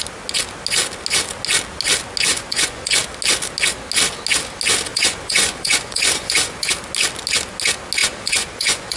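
A steel 1-inch spade bit scraped rapidly and repeatedly down an oversized ferrocerium rod, about four rasping strikes a second, throwing a spark shower to light fire paste.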